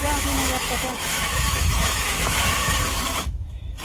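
Wind buffeting the microphone, making an uneven low rumble, with a few faint spoken words in the first second. The sound cuts out briefly near the end.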